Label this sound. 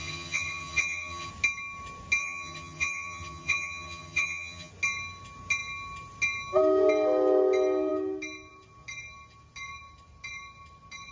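train horn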